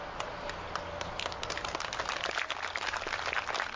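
A crowd clapping outdoors: scattered claps that thicken into steady applause after about a second, over a steady low hum.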